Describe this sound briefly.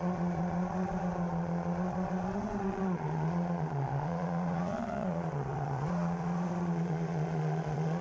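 Small drone's propellers buzzing steadily and loudly.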